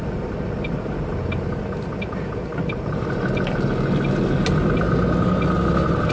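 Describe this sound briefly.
Inside the cab of a MAN concrete mixer truck on the move: steady diesel engine and road rumble.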